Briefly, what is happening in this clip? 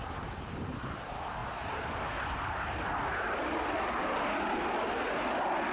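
Eurofighter Typhoon's twin EJ200 jet engines at takeoff power, a loud continuous jet roar as it lifts off and climbs away.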